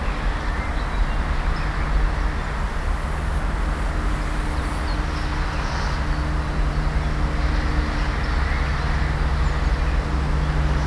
Van Stolkpark en Scheveningse Bosjes, Scheveningen, Nederland - "Ver-Hüell bank"
I was standing in front of the "Ver-Hüell bank" in my lunchbreak and recorded the distant traffic and birds.
Scheveningen, The Netherlands, 12 June 2012